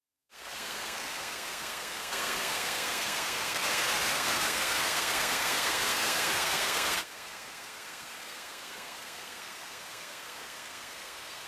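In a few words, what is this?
static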